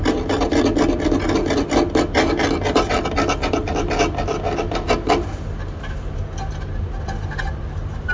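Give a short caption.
A kitten's claws scratching and scraping on a bare wooden plank.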